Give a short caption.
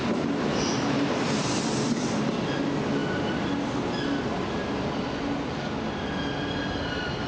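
JR West 283 series limited express electric train pulling into a station platform. Its wheels run over the rail joints with short high squeals, and a low hum falls slowly in pitch as it slows.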